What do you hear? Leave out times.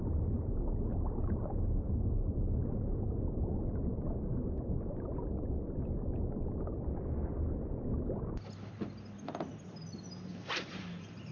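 Muffled underwater sound from a camera held below the river surface: a low, dull rumble and slosh of water with faint ticks, all the higher sounds cut away.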